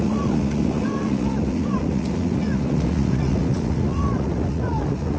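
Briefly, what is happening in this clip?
Motorboat engine running steadily, with water rushing and wind on the microphone.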